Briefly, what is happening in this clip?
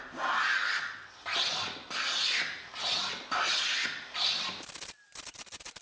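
Hand plane shaving a walnut board in repeated rasping strokes.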